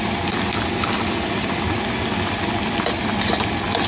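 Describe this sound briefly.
Fish pakora frying in hot oil with a steady sizzle, while a metal utensil clinks against the pan at irregular moments.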